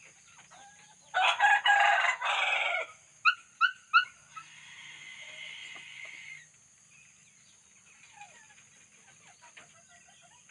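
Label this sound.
junglefowl rooster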